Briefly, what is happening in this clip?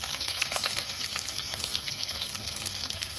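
Sliced onion rings frying in hot oil in a pot: a steady sizzle thick with small crackles and pops.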